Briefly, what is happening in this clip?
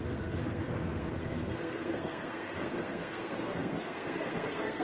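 Double-stack intermodal freight train of well cars rolling past close by: a steady loud rumble with wheels clicking over the rail joints.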